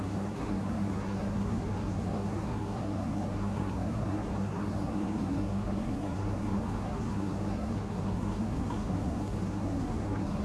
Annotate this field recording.
electric current station hum close to the little creek Tiefenbach, which gave this village its name.